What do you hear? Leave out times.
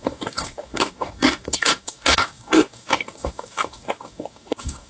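Biting and chewing a block of pressed chalk: many sharp, irregular crunches and crumbly chewing throughout.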